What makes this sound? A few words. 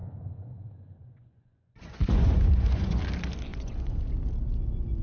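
shotgun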